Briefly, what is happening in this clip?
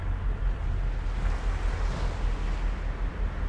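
Wind on the microphone, a low, uneven rumble, over the wash of sea water at the shore.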